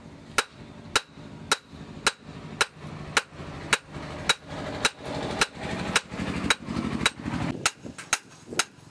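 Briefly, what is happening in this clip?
Blacksmith's hand hammer forging hot steel on an anvil.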